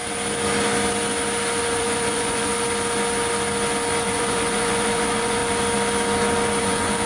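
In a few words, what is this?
band saw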